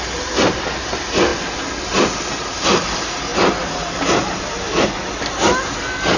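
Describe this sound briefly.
Two-cylinder LNER B1 steam locomotive 61306 Mayflower pulling away over a steady hiss of steam.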